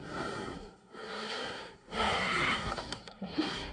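A man breathing hard close to the microphone: about four breaths of roughly a second each, with short pauses between.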